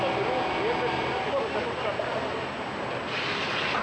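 Outdoor background of steady distant traffic noise with a faint hum and faint distant voices; the hiss grows a little near the end.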